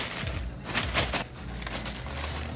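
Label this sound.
plastic bag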